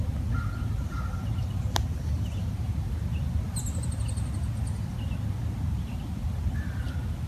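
Outdoor ambience: a steady low rumble, with faint bird calls over it. There are short caw-like calls about half a second in and again near the end, and a brief high chirp about three and a half seconds in.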